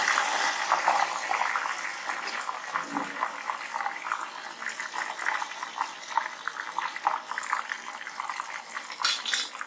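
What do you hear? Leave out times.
Ghevar batter sizzling and crackling in hot oil in a deep steel pot, a dense, continuous frying hiss.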